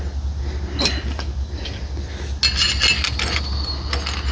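Small steel hub parts clinking: a Ford front axle spindle nut and its pieces being taken off and handled. A single tap comes about a second in, then a run of light, ringing metal clinks from a little past halfway.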